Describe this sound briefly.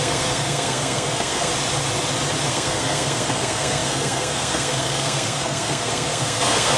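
Steady rush of airflow over the canopy inside a DG-505 glider's cockpit on aerotow, under the constant low drone of the tow plane's engine and propeller ahead.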